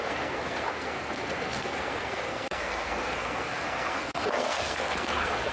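Steady rush of a fast-flowing river, with a louder, brief burst of sound about four and a half seconds in.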